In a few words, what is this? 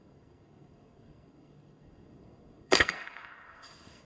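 rifle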